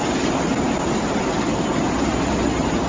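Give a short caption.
Steady rushing noise of floodwater and rain.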